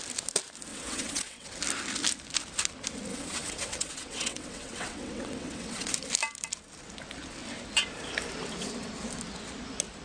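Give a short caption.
Loose gravel crunching and clicking irregularly under puppies' paws as they walk and play on it.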